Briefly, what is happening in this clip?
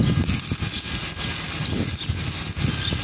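Stick (shielded metal arc) welding arc crackling steadily as the electrode burns along a seam on heavy steel.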